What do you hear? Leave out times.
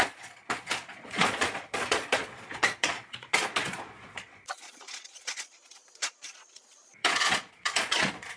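Clattering of a 3D-printed quadruped robot's legs, driven by brushless motors through back-driveable gearboxes, stepping rapidly and irregularly.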